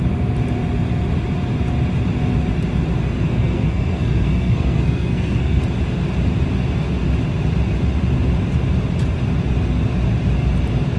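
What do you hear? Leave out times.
Cabin noise of an Embraer 190 jet airliner on approach to landing: a steady low rumble of airflow and its GE CF34 turbofan engines, with a faint steady hum running through it.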